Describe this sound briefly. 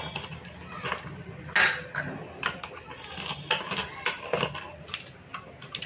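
Almonds and cashews being chopped with a hand-held cutter on a plastic plate.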